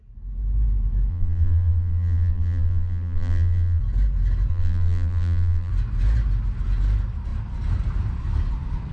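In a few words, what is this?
truck engine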